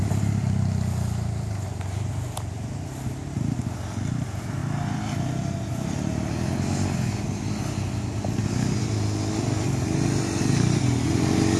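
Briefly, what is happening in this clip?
Small dirt bike and youth ATV engines running on a dirt track, their pitch rising and falling with the throttle.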